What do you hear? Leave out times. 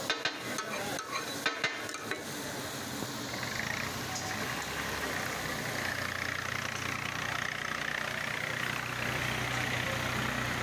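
Meat sizzling on a large flat iron griddle (tawa).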